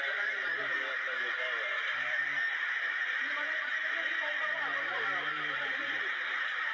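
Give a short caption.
Heavy rain pouring steadily onto a flooded street and an overhead awning, a continuous loud hiss, with people's voices talking intermittently underneath.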